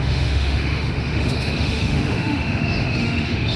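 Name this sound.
birds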